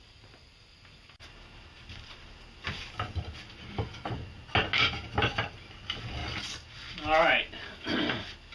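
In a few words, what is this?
handling noise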